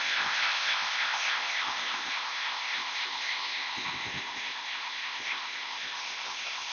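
South Bend metal lathe running steadily on its first run after a VFD control install and flat-belt splice. Its flat belt, countershaft pulleys and gears are turning with a steady mechanical whir and irregular clatter.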